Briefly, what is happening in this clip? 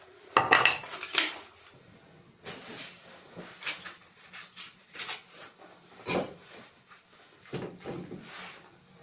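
Hatchet strikes splitting kindling from a wooden block on a chopping stump, a string of sharp knocks with pieces of wood clattering.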